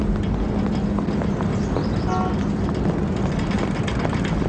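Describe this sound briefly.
City street traffic, a steady rumble of passing vehicles.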